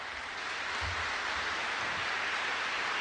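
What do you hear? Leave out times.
Large audience applauding.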